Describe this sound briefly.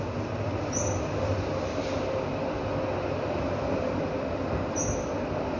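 Tram running along its track, heard from inside the passenger car: a steady low rumble of wheels on rails.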